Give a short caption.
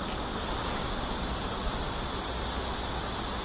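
Steady outdoor ambience: a high insect drone over a low hiss and rumble.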